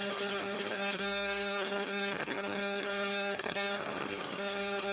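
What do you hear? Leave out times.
Steady low electrical hum with a faint overtone above it, unchanging throughout.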